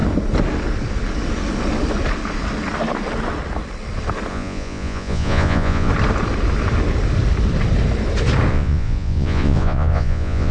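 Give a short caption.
Mountain bike riding downhill at speed, with wind buffeting the microphone and tyres running over dirt. The bike rattles and clatters over bumps.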